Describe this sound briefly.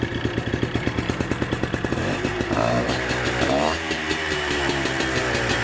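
Minsk motorcycle's two-stroke single-cylinder engine running with a fast, even firing pulse.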